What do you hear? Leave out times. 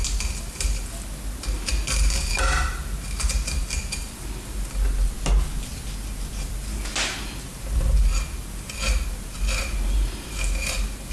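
A kitchen knife slicing a fillet off a Dover sole: light, scattered scraping and clicking as the blade runs along the fish's bones. A few sharper clicks mark where the blade meets the wooden cutting board.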